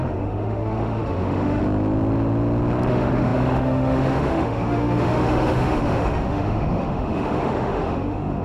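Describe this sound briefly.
Dirt bike engine running under way.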